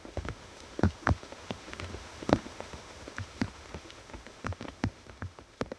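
Raindrops falling on a river's calm surface, separate drops plopping at an uneven rate of several a second.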